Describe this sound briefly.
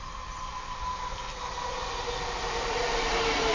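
DB Class 425 electric multiple unit running past, its motor whine slowly falling in pitch over growing wheel and rail noise. It gets louder as the train comes close.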